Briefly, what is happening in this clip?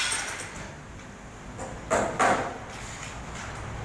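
Tool noise from work overhead.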